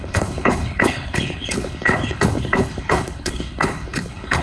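Ginger being pounded in a kunda (mortar) with a pestle for masala: steady, evenly spaced knocks at about three strokes a second.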